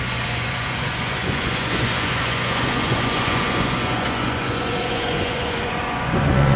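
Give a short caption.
Engine of a Ventrac SSV stand-on sidewalk snow vehicle running steadily while it plows snow.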